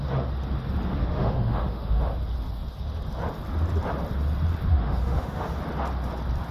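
Wind buffeting the microphone in a loud, uneven rumble, with short rasping swishes about twice a second over it.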